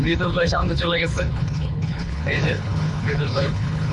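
A bus's engine running steadily at road speed, heard from inside the moving bus as a continuous low drone with road noise. Voices are heard over it in the first second or so and again past the halfway mark.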